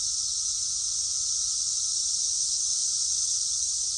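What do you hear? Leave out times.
Chorus of Brood V 17-year periodical cicadas: a loud, steady, high-pitched drone without a break, with a fainter lower steady tone underneath.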